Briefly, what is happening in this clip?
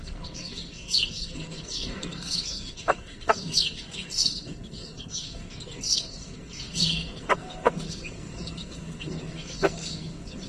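Domestic chicks peeping constantly in short, high-pitched notes, while the mother hen clucks low now and then.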